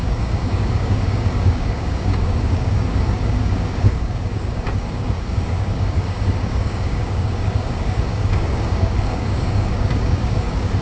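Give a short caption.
ATR 72-500's twin turboprop engines and propellers running steadily, heard inside the cockpit as a loud, even low rumble.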